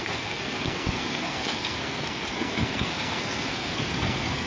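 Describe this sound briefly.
Torrential rain pouring down onto a patio, pool and lawn: a loud, steady hiss of splashing water.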